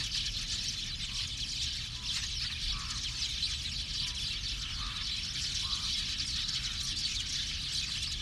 Unnamed Road, Прикубанский, Республика Адыгея, Россия - Kuban river
Forest "Red Kut", border of Krasnodar and the Republic of Adygea
Южный федеральный округ, Россия, 4 November 2020